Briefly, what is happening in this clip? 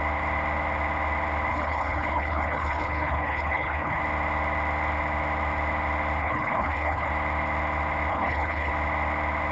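Light aircraft's piston engine and propeller running steadily in flight, heard from inside the cockpit as an even, unchanging drone.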